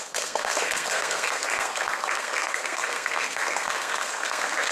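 Audience applauding: dense, steady clapping from many hands. A few sharper, louder claps stand out at about three a second during the first two seconds, and twice more later on.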